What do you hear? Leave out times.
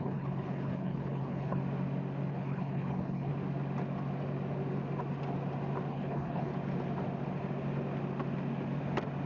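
Engine of a ride-on miniature railway locomotive running at a steady speed, a constant low drone heard from the passenger truck just behind it. A few light clicks come through at irregular moments.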